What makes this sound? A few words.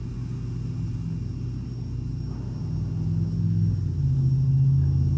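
rumble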